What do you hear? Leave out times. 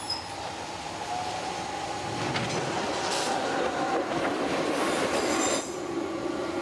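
A Fribourg Railways (GFM) metre-gauge electric train pulling away and running along the track.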